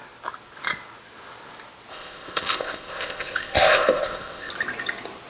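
Evaporated milk poured from a can into a blender jar, with faint wet dribbling and small clicks, and one sharp metallic clink with a short ring about two-thirds of the way through.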